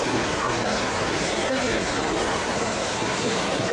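Steady rush of falling water from a waterfall, with indistinct voices mixed in.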